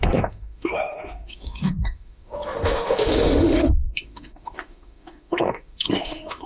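Close-miked eating sounds of a person having spicy meat gukbap: chewing, with wet mouth clicks and smacks, and a longer, louder stretch of eating about two and a half seconds in.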